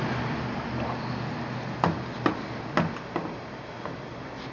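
Kayak rudder assembly and its line being handled: light knocks and clicks, four sharp ones in quick succession about two seconds in, over a steady background hum.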